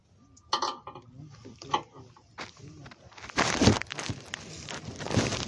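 Rustling and handling noise as a phone is swung about among grapevine leaves, loudest about three and a half seconds in, after a few scattered clicks.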